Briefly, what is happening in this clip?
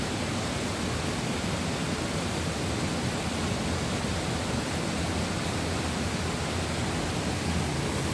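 Steady, loud rush of a waterfall and fast-flowing stream water, unchanging throughout.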